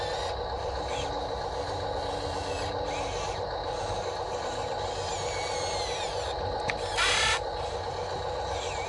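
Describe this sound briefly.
Electric motors and gearboxes of an RC Volvo excavator running as it digs and loads dirt: a steady hum with higher whines that rise and fall as the arm and bucket move.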